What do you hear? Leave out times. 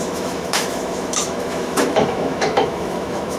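Light metal clinks and rubbing from handling a bronze fusible plug and brass pipe fittings while PTFE tape is wrapped on its thread, over a steady background hum.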